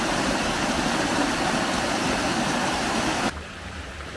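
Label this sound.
stream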